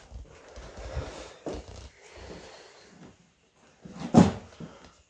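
Soft footsteps and handling rustle moving over bare wooden floorboards, with one short, much louder noise about four and a half seconds in, then a quiet spell near the end.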